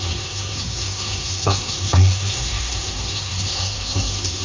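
Butter melting in a stainless steel pan with a soft, steady sizzle, stirred with a wooden spatula that knocks against the pan twice about one and a half seconds in.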